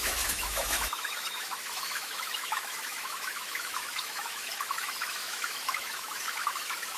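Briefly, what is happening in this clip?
Water trickling and sloshing in a plastic bucket as gloved hands wash a cat sitting in it, the sound changing abruptly several times.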